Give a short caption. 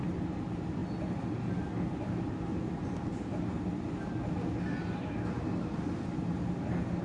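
An engine running steadily: loud, even noise over a constant low hum, starting abruptly.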